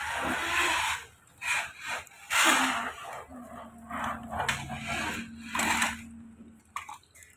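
Plastic toy tractor and trailer pushed by hand over a wooden table: the wheels and plastic scrape and rattle in short bursts, strongest near the start, about two and a half seconds in and about five and a half seconds in.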